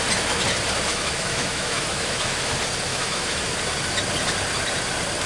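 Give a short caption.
Open-sided tour tram driving along a dirt track: steady engine and road noise heard from on board.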